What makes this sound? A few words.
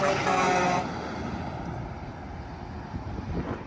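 truck horn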